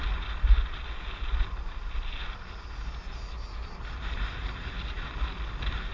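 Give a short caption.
Wind buffeting the microphone during a fast downhill ride: a gusty low rumble with a steady hiss over it.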